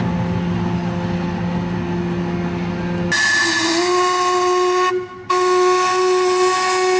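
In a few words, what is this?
steam whistle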